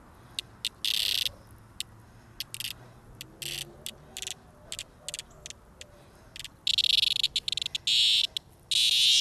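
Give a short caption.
Periodical cicada buzzing while held in the hand, the protest buzz of a handled cicada.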